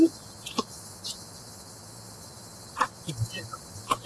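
A single sharp knock of a tennis ball, about three seconds in, followed by a few faint ticks. Before it the court is mostly quiet, apart from the tail of a voice at the very start and a faint tick about a second in.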